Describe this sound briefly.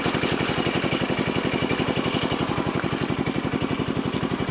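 A small engine running steadily at a constant speed, a low pulsing drone that does not change.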